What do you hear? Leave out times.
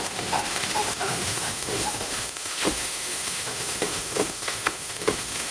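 Mashed potato, fried onion and sweet corn sizzling steadily in hot oil in a karai, while a wooden spatula stirs and scrapes through it with many short clicks and scrapes.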